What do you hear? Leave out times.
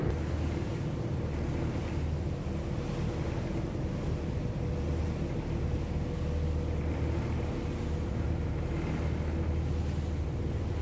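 Passenger boat's engine running steadily under way with a low drone, with water rushing past the hull and wind on the microphone.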